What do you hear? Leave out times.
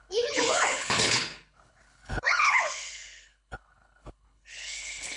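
Children's voices, murmured and breathy play talk in short stretches.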